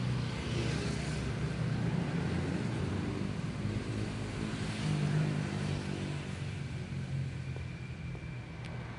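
A motor vehicle engine running, with street traffic noise. It swells about half a second in and again around four and a half to five and a half seconds in, then eases off near the end.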